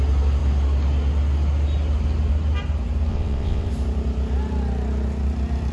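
Heavy truck diesel engine working hard as it climbs a steep hairpin, a loud steady low rumble. A horn toots briefly near the end.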